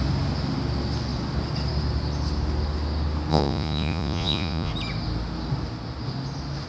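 Outdoor garden ambience with a steady high hiss and low hum. A single thud a little over three seconds in fits a soccer ball being kicked, and a small bird chirps a few short falling notes just after it.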